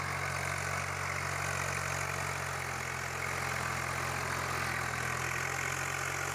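Swaraj 744 FE tractor's three-cylinder diesel engine running steadily at constant revs as the tractor drives through soft soil and brush.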